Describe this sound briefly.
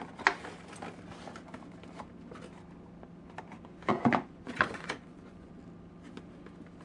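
Clear plastic packaging crinkling and crackling in the hands as it is squeezed and pulled open, in irregular clusters of rustles and sharp clicks.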